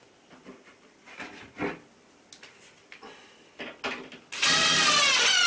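Cordless drill boring a small pilot hole into timber. A few light clicks and knocks of handling come first, then near the end the motor starts and runs under load, its whine falling in pitch as the bit bites into the wood.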